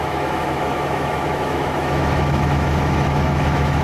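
Heavy diesel engine running steadily at idle with a low even hum, getting slightly louder about two seconds in.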